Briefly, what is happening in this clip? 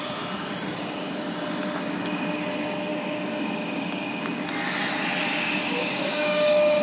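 Renfe series 447 electric multiple unit, two sets coupled, pulling away.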